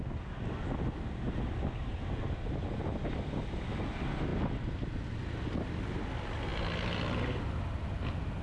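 Steady low rumble of wind and road noise from a moving motorbike in city traffic, with a brief rise in hiss about seven seconds in.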